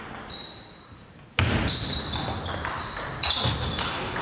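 Table tennis point: the ball bounces and clicks off the table and the bats. From about one and a half seconds in, shoes squeak at a high pitch on the sports hall floor as the players move, and the sound jumps much louder at that point.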